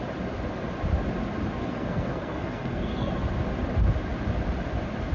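Steady low background rumble, with two soft low thumps, about a second in and about four seconds in.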